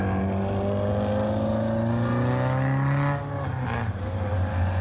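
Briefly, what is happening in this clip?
Several cars' engines, rally cars among them, driving one after another down a hairpin descent.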